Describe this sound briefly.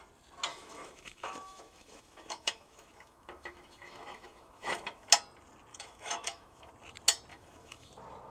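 Steel scaffolding cross braces being hooked onto the frame pins: an irregular string of sharp metal clanks, clicks and rattles.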